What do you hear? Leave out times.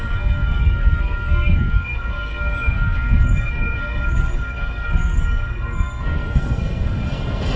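A freight train rolling past close by: a low rumble all along.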